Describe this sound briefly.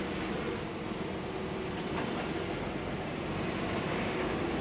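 Articulated lorry's diesel engine running steadily at low speed, heard from inside the cab, with the hiss of tyres on a wet road.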